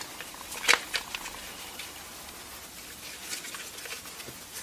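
Red rubber boot being stretched and worked onto a plastic multimeter case by hand: faint rubbing and light handling noises, with one sharper click about a second in.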